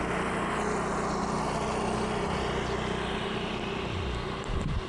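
A motorcycle engine running as it passes, its noise swelling over the first couple of seconds and then easing off, with a short thump near the end.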